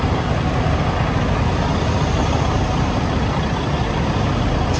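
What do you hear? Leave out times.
Semi truck's diesel engine running steadily at low speed as the truck backs into a parking space, heard from inside the cab with the window down.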